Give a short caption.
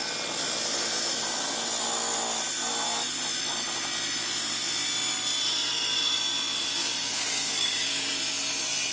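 Table saw with a 10-inch Craftsman blade starting up.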